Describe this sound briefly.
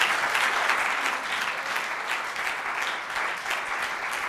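An audience applauding, steady dense clapping throughout.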